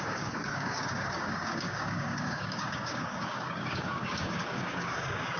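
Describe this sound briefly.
Diesel dump truck engine running steadily as the truck drives slowly past close by, over the continuous drone of heavy earthmoving machinery.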